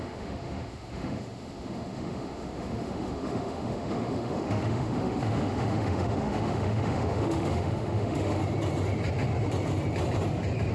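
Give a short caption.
Hankyu electric commuter trains crossing a steel girder railway bridge.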